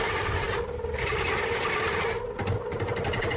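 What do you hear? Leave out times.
Wood lathe running with a steady hum while a hand-held turning tool cuts into a spinning wood blank, making a coarse, continuous cutting and scraping noise. The sound breaks off abruptly for a moment about a dozen times.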